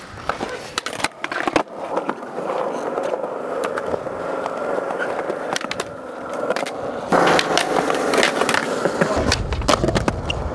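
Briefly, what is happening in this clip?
Skateboard wheels rolling on smooth concrete, with sharp clacks of the board popping and landing on tricks.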